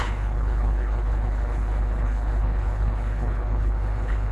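Steady low electrical mains hum, with one sharp click just after the start.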